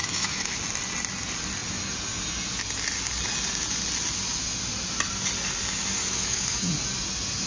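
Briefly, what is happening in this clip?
Robotic arc welding on scaffolding parts.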